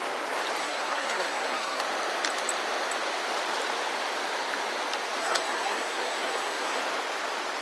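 Fast river current rushing over rocks: a steady, even rush of water, with a couple of small clicks, one right at the start and one about five and a half seconds in.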